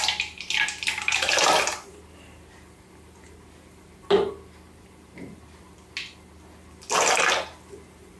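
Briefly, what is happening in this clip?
Liquid poured from a small plastic bottle into a larger plastic bottle in several separate short, splashy bursts and drips.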